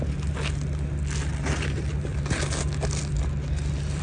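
Thick, shiny metallic fabric and its padded lining rustling and crinkling in the hands as a sewn corset bust piece is turned right side out, with a sharp click about two and a half seconds in. A steady low hum runs underneath.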